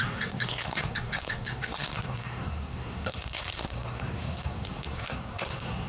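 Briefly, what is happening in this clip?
Scattered light rustles and small taps of hands and aluminium foil while cheese shavings are laid on potatoes in a foil tray, over a low steady hum.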